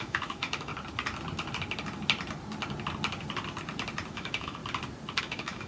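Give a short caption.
A Drevo Gramr mechanical keyboard with Krytox-lubed Gateron Clear 35 g linear switches and XDA-profile keycaps, typed on continuously: a quiet, steady clatter of keystrokes.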